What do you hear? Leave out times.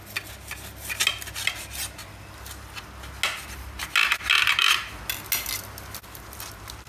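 A knife sawing through the crisp baked crust of a Turkish pide flatbread: a series of short, sharp crackles and rasps in irregular clusters.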